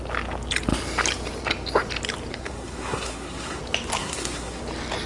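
Close-miked biting and chewing of pizza crust: irregular crunches and wet mouth clicks, with no speech.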